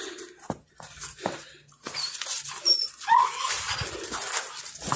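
Terriers playing around a large ball, with scuffling and light knocks, and one short high yip from a dog a little past three seconds in.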